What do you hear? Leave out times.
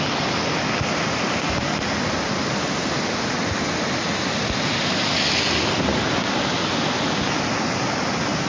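Swollen river in flood after heavy rain, a steady, loud rush of fast, churning muddy water.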